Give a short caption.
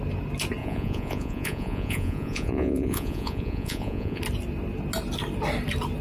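A man chewing a mouthful of rice with soft beef-skin rambak, tofu and chayote, with wet lip smacks and sharp mouth clicks scattered throughout.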